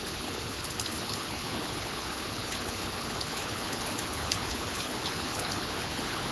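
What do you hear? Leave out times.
A rain shower falling on the sea and the boat: a steady hiss with scattered drop taps.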